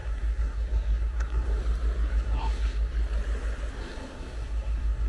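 Minelab Equinox 600 metal detector being switched on: a low, rapidly pulsing hum and one short beep about two and a half seconds in.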